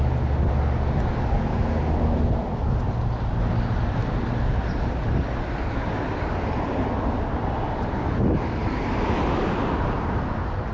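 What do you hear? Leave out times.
City street traffic noise under wind rumbling on the microphone, steady throughout.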